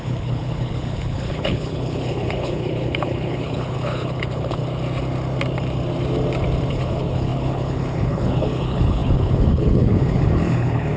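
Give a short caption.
Dirt bike engine idling steadily.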